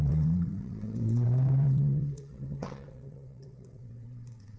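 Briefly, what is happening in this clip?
Straight-piped 3.6-litre V6 of a 2013 Chevrolet Camaro revving and accelerating hard away from a stop, heard from inside a following car. Two quick revs come first.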